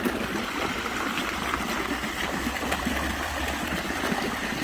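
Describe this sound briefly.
Small jets of a fountain falling into a shallow stone basin, a steady splashing and trickling of water.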